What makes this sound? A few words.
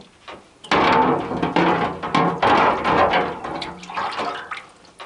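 pouring water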